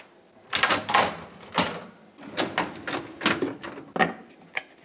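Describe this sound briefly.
Plastic washer-fluid reservoir and coolant overflow tank being set into a dishwasher's wire rack: an irregular string of sharp clunks and rattles, plastic knocking on the metal rack as it is handled and shifted.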